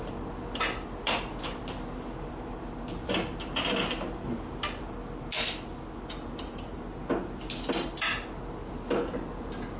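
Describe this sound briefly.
Irregular metallic clicks, taps and clinks of hand tools and metal parts being handled on a motorcycle during assembly, some with a short ring.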